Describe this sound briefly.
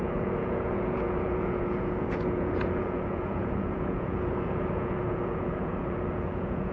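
Small boat's engine running steadily under way, mixed with the rush of water along the hull.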